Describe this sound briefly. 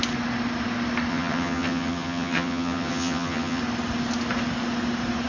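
Steady machine hum: one constant low tone over a noisy background, with a few light scattered clicks.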